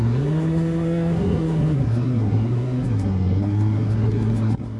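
Bus engine running, its pitch rising, holding, then falling, rising and falling again as the throttle changes, before settling steady. The loudness drops suddenly near the end.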